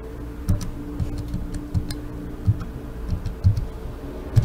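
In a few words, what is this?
calculator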